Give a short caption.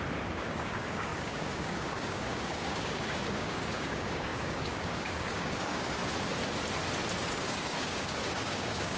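Heavy rain falling steadily in a forest.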